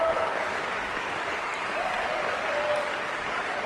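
Audience applauding steadily in a large concert hall, with a few short calls rising over the clapping.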